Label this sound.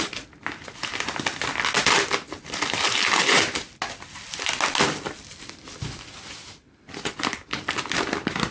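paper wrapping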